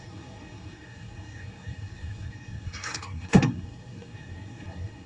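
Steady low hum inside a van's cabin, with a brief rustle and then a single sharp knock about three and a half seconds in.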